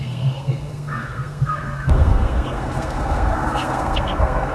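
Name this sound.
chick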